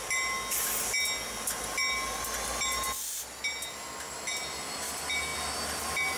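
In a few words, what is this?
freight train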